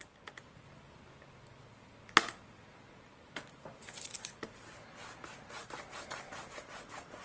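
Fingertips pressing and rubbing pinstripe tape down around a clear plastic servo cover on the wing: a few light clicks, one sharp click about two and a half seconds in, then a run of quick rubbing strokes as the tape is smoothed.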